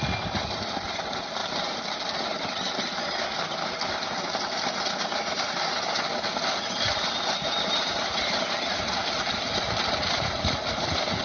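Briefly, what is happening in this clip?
Steady rush of water pouring from a solar-powered well pump's outlet pipe and splashing onto the ground, with occasional low thuds.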